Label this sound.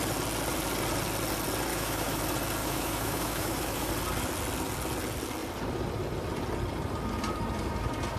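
engine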